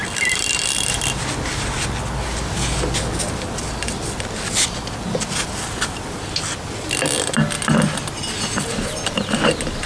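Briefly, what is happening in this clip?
Red plastic end cap of a small electric motor being handled and fitted onto the metal motor housing.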